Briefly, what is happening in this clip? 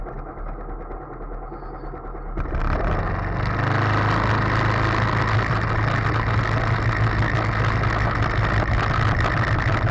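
Go-kart's small engine running at idle.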